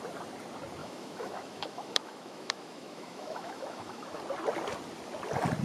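Lake water lapping, with a few sharp clicks about one and a half to two and a half seconds in; the water grows a little louder and busier in the second half.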